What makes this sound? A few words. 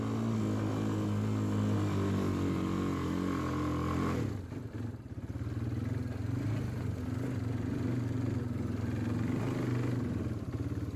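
ATV engine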